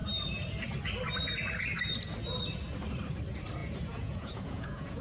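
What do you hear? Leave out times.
Small birds chirping.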